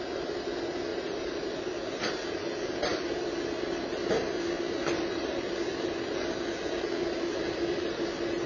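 Garbage truck running at the curb, a steady hum under a noisy background, picked up by a security camera's microphone. A few short sharp knocks in the first half.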